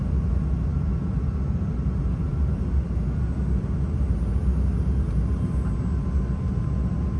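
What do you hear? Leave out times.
Steady cabin noise inside an Embraer E175 regional jet on final approach: a loud, even low rumble of airflow and engines, with a faint steady whine above it.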